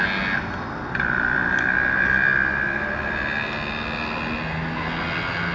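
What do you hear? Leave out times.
Road traffic: motor vehicle engines running steadily.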